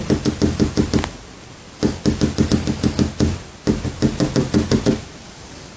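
Cat chattering: rapid clicking chirps with a thin voiced tone, about nine a second, in three bursts of a second or so each.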